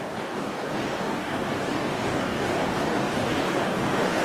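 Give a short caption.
Shallow mountain river rushing over boulders in rapids.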